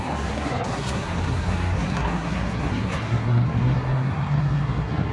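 An engine running with a steady low hum that swells a little about halfway through.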